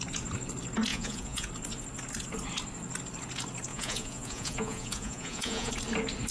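Close-miked eating sounds: soft chewing and mouth noises from people eating fried chicken and black bean noodles, with scattered light irregular clicks such as a fork touching a plate.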